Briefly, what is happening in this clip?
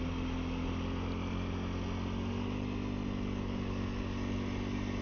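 ATV engine running steadily while riding along a trail.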